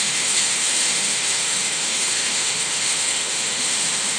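Steady sizzling of a thin amaranth-flour and grated-potato batter frying in hot oil on a tawa while a spoon spreads it out.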